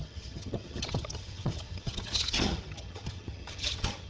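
A cat pawing and scrabbling at the camera and couch upholstery while playing: scattered taps, scratches and rustles, with a louder burst of rustling about two and a half seconds in.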